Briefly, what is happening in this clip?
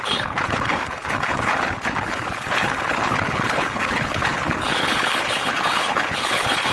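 Steady engine and road noise from inside a moving vehicle at highway speed.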